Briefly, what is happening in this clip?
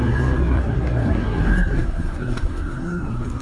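MAN Lion's City Hybrid city bus under way: a low diesel engine note under the high whine of its electric drive.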